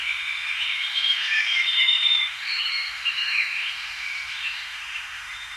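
Morning dawn chorus: several birds singing at once, overlapping chirps, whistles and quick trills over a faint background hiss, a little softer in the last couple of seconds.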